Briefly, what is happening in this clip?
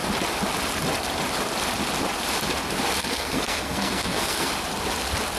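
Water boiling and splashing in the throat of a steaming hydrothermal vent: a steady rushing wash with a few short, sharp splashes.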